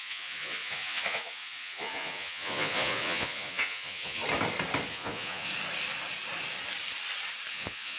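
Cubed raw chicken sizzling in hot oil in a frying pan, a steady hiss, with a utensil knocking and scraping against the pan several times as the pieces are stirred.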